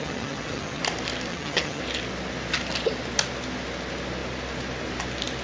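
A handful of short, sharp clicks and taps at irregular moments from a plastic pill bottle and its cap being handled while pills are taken out, over a steady background hum.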